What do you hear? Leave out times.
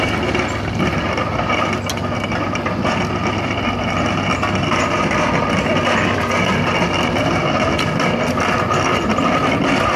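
A pedalled vehicle rolling along, its chain and gear mechanism rattling steadily, with scattered sharp clicks.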